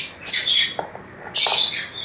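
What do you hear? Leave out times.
A bird chirping and twittering in repeated short bursts.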